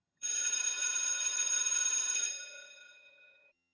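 A loud electric bell ringing, with many steady ringing tones, starting about half a second in. It dies away after about two seconds and cuts off shortly before the end.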